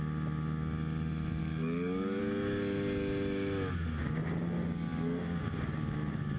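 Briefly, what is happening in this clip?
Antique Ski-Doo snowmobile's two-stroke engine running under way, heard from the rider's seat.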